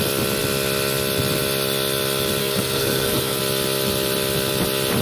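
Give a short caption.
VéloSoleX moped's small two-stroke single-cylinder engine running steadily at cruising speed.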